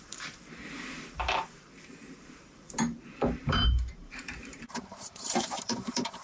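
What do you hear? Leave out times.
Small steel vice parts, a coil spring and steel washers, clinking and jingling as they are handled and set against the cast-iron vice during reassembly.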